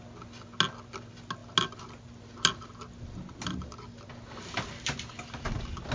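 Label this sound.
metal on glass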